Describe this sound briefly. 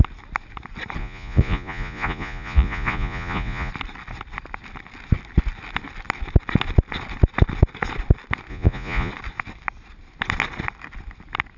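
Irregular clicks, knocks and rubbing from an action camera worn on a dog as the dog moves about, the mount knocking and scraping with each movement.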